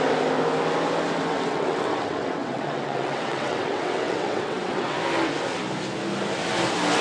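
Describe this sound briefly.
Several dirt-track stock cars racing on a clay oval, their engines rising and falling in pitch as they lift into the turns and accelerate off them. The sound swells louder several times as cars go past.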